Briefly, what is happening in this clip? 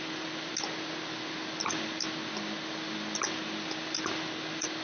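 About twenty sharp, irregularly spaced clicks of a computer mouse and keyboard being worked, over a faint steady hum.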